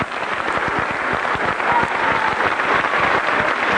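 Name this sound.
audience applause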